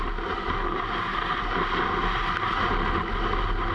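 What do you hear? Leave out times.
Steady rushing hiss of a snowboard sliding over snow, picked up by a camera mounted on the board's nose.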